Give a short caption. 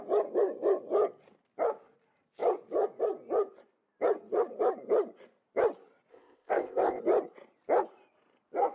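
A dog barking in quick runs of several sharp barks, with short pauses between the runs.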